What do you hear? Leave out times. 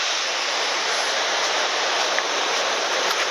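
Gullfoss waterfall's steady rushing roar of falling water.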